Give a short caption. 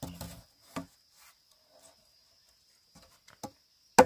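A blade chopping into bamboo.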